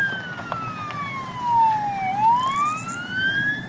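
Emergency vehicle siren wailing faintly, its pitch falling slowly for a little over two seconds, then rising again.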